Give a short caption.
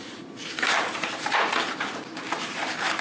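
Paper pages of a ring binder being turned and handled: several soft rustles.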